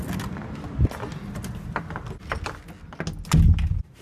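Keys jangling and a door's lock and knob clicking and rattling as it is unlocked, with a loud thud about three seconds in as the door is opened.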